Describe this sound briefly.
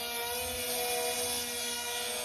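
JJRC M02 RC airplane's electric motors and propellers whining steadily while it hangs nose-up in a hover.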